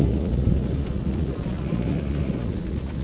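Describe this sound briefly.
Rolling anvil thunder from a thunderstorm.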